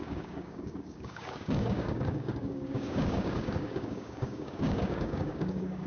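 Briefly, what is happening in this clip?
Thunderstorm with steady rain and repeated rolls of thunder.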